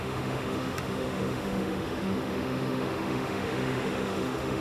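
Boeing 777-300ER's GE90 turbofan engines running steadily: an even rushing noise with several held low tones. A single faint click about a second in.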